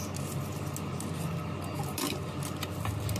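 Small sharp clicks and taps of hand tools and parts being handled while a phone is taken apart or reassembled, the loudest about two seconds in, over a steady low hum.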